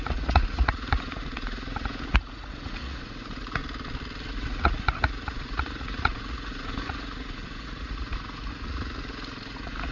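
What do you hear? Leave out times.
Dual-sport dirt bike's engine running steadily at low trail speed, with frequent clicks and rattles from the bike jolting over rough dirt.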